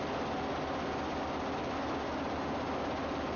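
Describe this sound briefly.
Heavy-duty vibrating hot screen running with hot sinter on its deck: a steady, loud mechanical din from the shaking screen and its geared exciter drive, with a constant hum running through it.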